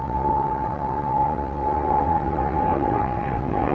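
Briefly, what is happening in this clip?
A passing aircraft's engine drone.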